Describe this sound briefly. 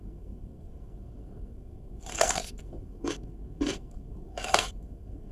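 Close-up chewing and crunching of a person eating by hand, biting into crisp raw vegetables, with irregular sharp crunches and mouth sounds.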